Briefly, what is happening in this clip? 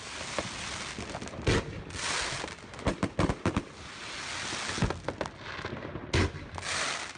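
A 125-shot fan-shaped fireworks cake (time rain willow with time rain mine and blue tail) firing in rapid succession.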